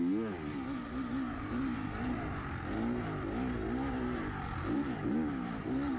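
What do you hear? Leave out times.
Dirt bike engine being ridden hard, heard from on the bike: its pitch climbs and drops over and over as the throttle is opened and closed and the gears change.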